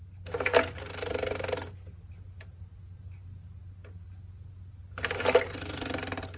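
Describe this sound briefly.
A Java sparrow splashing in a covered plastic bird bath: about ten short bouts of wing-fluttering in the water.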